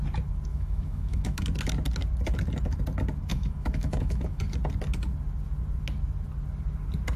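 Typing on a computer keyboard as an email address is entered: a quick run of keystrokes, densest from about a second and a half to five seconds in, then a few scattered keys. A steady low hum runs underneath.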